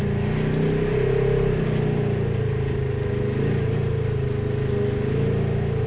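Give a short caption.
Polaris RZR side-by-side engine running steadily at around 3,500 rpm while driving a dirt trail, heard from inside the cab.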